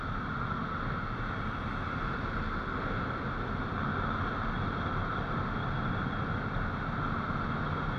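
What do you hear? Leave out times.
Motorcycle riding at a steady cruising speed on an expressway: engine and road noise, with wind on the microphone, holding even throughout.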